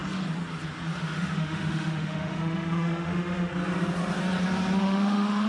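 Several speedway sedan race cars' engines running hard around a dirt oval: a steady, many-engined drone with some rising revs, growing louder toward the end.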